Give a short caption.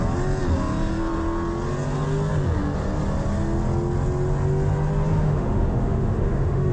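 Dodge Charger Scat Pack's 392 Hemi V8, fitted with headers and a tune, at wide-open throttle.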